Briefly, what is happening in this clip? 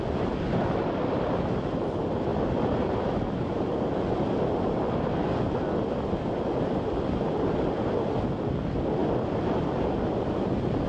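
Steady rush of wind over the camera's microphone as a tandem paraglider flies.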